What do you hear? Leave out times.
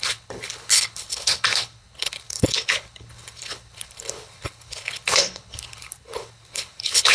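Hands kneading and squishing clear slime packed with foam beads: irregular crunchy crackles, clicks and sticky pops. It starts sparse.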